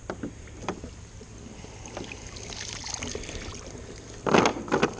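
Cast net being hauled up out of the water beside a kayak: faint drips and small splashes, then a burst of louder knocks and rustles about four and a half seconds in as the net comes aboard with small bait fish.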